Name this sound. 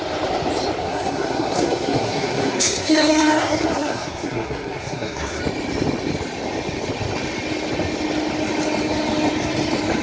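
passenger train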